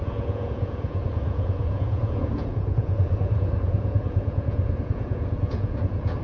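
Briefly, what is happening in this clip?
Train running along the track: a steady low rumble of wheels on rails, with scattered faint clicks.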